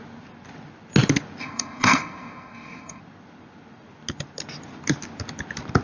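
Typing on a computer keyboard: a few separate key clicks in the first two seconds, the loudest about two seconds in, then a quicker run of keystrokes through the second half.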